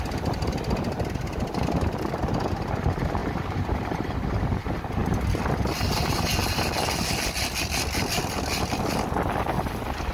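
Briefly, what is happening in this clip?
Sportfishing boat's engine running steadily at sea.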